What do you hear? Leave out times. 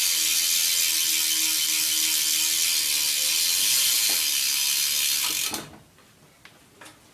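BMX rear hub (Cinema) freewheel ratchet buzzing steadily as the rear wheel is spun by hand, the pawls clicking too fast to count.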